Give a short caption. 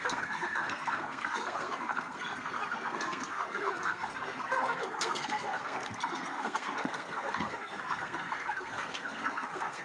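A large flock of broiler chickens clucking all together in a dense, continuous chorus of overlapping calls.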